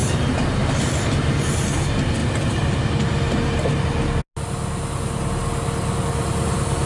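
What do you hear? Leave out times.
A diesel locomotive-hauled passenger train moving slowly past along a platform: a steady low diesel engine drone.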